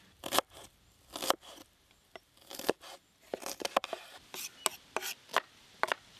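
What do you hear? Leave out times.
Kitchen knife chopping red onions on a wooden cutting board: about fifteen uneven, sharp knocks of the blade hitting the board, some in quick runs.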